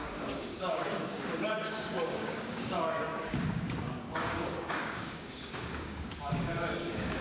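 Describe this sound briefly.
Table tennis rallies: the ball clicks sharply and repeatedly off the bats and the table, in short runs of hits with pauses between points. People are talking in the background.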